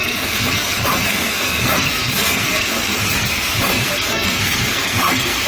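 3D printer running: a steady fan hiss, with a few short, faint sounds of the printer's motors moving every second or so.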